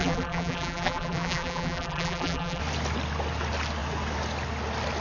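Diesel engine of a Komatsu PC200 long-arm excavator running with a steady low hum, over shallow river water trickling across stones.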